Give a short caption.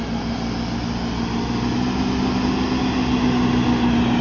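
City bus's diesel engine running as the bus comes up the road, passes close by and pulls away.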